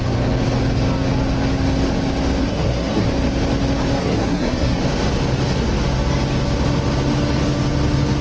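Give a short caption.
Volvo B7TL double-decker bus on the move, heard from inside on the upper deck: a loud, steady whine from its engine cooling fan (the "hoover") over engine and road noise.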